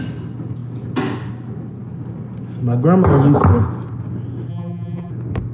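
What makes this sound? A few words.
mixing bowl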